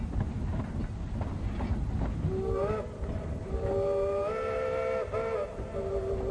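Narrow-gauge train rolling with a steady rumble and rail clatter. About two and a half seconds in, East Broad Top No. 15's steam whistle sounds a short blast, then a long blast from about three and a half seconds in with a brief break near the end.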